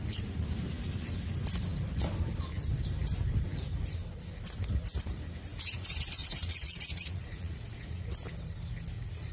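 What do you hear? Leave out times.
Male olive-backed sunbird singing.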